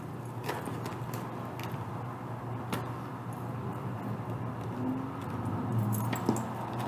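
A key jangling and scraping at a heavily taped cardboard box, with scattered clicks and taps, over a steady low hum.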